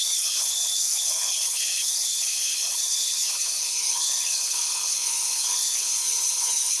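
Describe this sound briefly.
Scattered small clicks and knocks.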